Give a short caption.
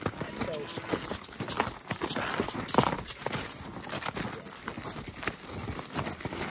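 Footsteps on packed snow and straw: people's boots and a dairy cow's hooves walking along in an irregular run of steps.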